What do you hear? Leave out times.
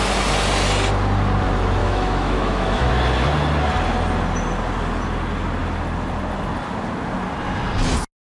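Cinematic promo soundtrack.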